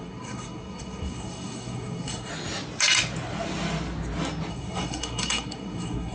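An Evo80 mechanical keyboard being handled: a few light scattered clicks and taps, a loud sharp click about two and a half seconds in and another about five seconds in.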